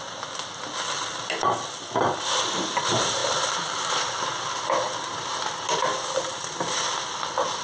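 Vegetables sizzling as they fry in a glazed clay cazuela while a wooden spoon stirs them, with scattered knocks of the spoon against the pot.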